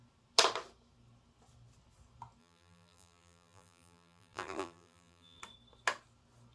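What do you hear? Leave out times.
Scattered clicks and knocks of hands handling a detached metal presser foot and a cleaning brush against the plastic body of a sewing machine.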